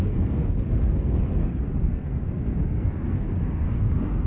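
Steady low rumble of an Airbus A350 on the ground being towed along a taxiway by a towbarless tug.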